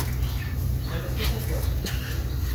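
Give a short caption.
Hand ratchet with a long socket extension clicking irregularly, with light metal clinks, as valve cover bolts are worked loose. A steady low hum runs underneath.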